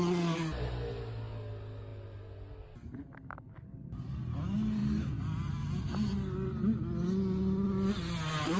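Dirt bike engines revving up and down on a motocross track, heard across a few short clips cut together. Near the end one engine revs up sharply.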